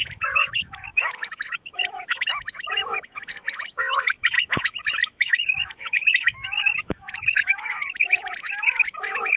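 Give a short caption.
Female common quail calls played as a hunting lure: many short chirping calls overlapping without a break, with a few sharp clicks.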